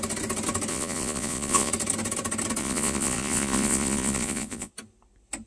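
Decent DE1+ Pro espresso machine's pump running with a rapid, even pulsing hum as it pushes water into the puck during pre-infusion. It cuts off about four and a half seconds in, as the profile moves to its next step, leaving near silence with a couple of faint short sounds.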